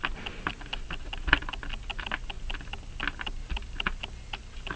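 Small screwdriver turning a screw into the plastic back case of an HP-35 calculator: a steady run of small, irregular clicks and light scrapes, several a second.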